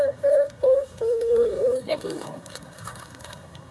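A child humming a short tune with closed lips: a few short notes, then one longer held note that ends about two seconds in.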